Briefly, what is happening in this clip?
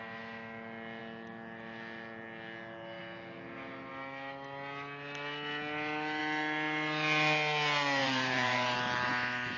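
O.S. GT55 two-stroke gasoline engine driving the propeller of an RC model airplane in flight, its note rising and falling as the throttle changes and the plane moves about.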